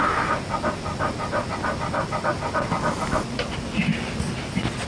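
A faint, rapid panting from an English bull terrier in labour, about five breaths a second. It stops about three and a half seconds in, and a short soft low sound follows.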